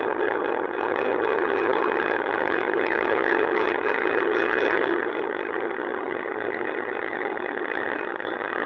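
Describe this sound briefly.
Grain train headed by five diesel locomotives approaching and passing close, the engines working heavily.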